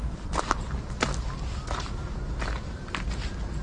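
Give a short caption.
Footsteps on a gravel path at a steady walking pace, each step a short crunch, over a steady low rumble.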